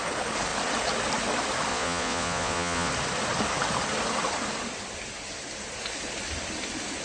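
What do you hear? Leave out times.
Small rocky mountain stream tumbling over stones in a little cascade.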